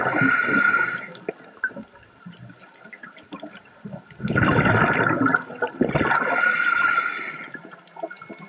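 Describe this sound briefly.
Scuba diver breathing through a regulator.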